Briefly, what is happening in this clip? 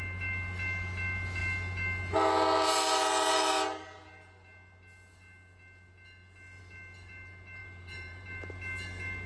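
Diesel locomotive's multi-tone air horn sounding four separate blasts, the last the longest, over the low drone of the approaching engine. The blasts are the warning for the road crossing it is nearing.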